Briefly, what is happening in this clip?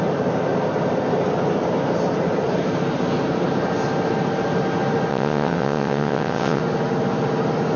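Mercedes-Benz O405GN2 articulated city bus under way, heard from inside the cabin: its engine runs steadily with a low drone and a steady whine, along with road noise.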